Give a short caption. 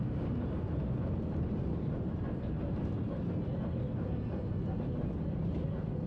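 Bus engine and road noise heard from inside the cabin of a moving city bus: a loud, steady low drone with a faint hum.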